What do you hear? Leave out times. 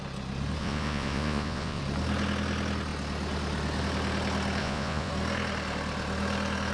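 Holden Colorado ute's diesel engine running under load and changing revs as it drives along a rough bush track.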